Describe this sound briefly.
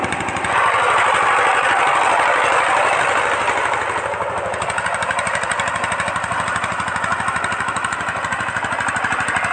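Two-wheel power tiller's single-cylinder diesel engine running steadily with a rapid knocking beat, its rotary tines working dry soil as it drags a bamboo ladder leveller.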